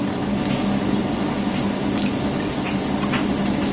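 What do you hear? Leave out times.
White Indian Runner ducklings, two weeks old, peeping at intervals, short high peeps, some in quick runs of several, while they paddle and splash in shallow water. A steady low hum runs underneath.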